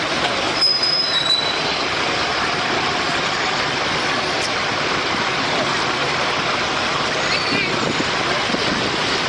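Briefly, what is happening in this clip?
A convoy of military trucks driving past, a dense steady noise of engines and tyres.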